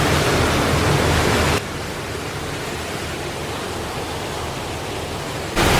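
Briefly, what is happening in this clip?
Steady hiss and rumble of an old film soundtrack with a low hum underneath.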